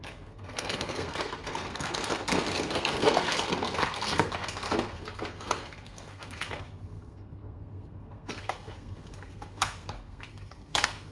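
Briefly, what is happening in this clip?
Coffee beans poured from a bag into a small stainless steel dosing cup on a scale.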